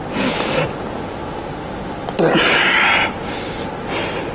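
A man's forceful breathing while curling dumbbells: short huffs about half a second in and near the end, and one loud, sharp exhale about two and a half seconds in that lasts nearly a second.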